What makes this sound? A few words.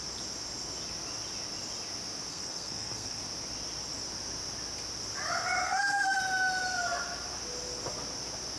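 rooster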